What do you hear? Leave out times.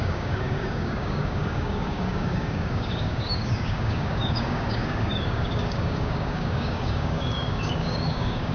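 Steady low rumble of city traffic with many short chirps of small birds scattered through it.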